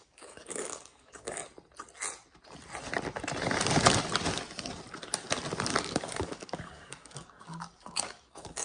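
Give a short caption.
A person biting into and chewing thick, hard kettle-cooked potato chips with crisp crunches. The crunching comes in bouts.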